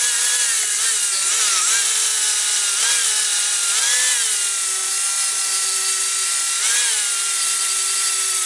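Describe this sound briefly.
Angle grinder grinding away the bulk of a steel railroad spike to form a bottle opener's lip.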